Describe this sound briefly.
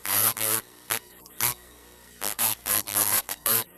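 Steady electrical hum, with a person speaking in short, broken bursts over it.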